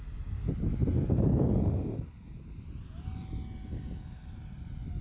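Twin 50mm electric ducted fans of a model Boeing 737 airliner whining in flight over a low rumbling rush. The rush is loudest between about a half and one and a half seconds in. The whine climbs in pitch about two and a half seconds in.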